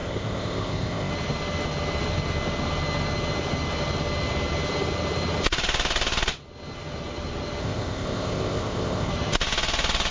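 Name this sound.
machine gun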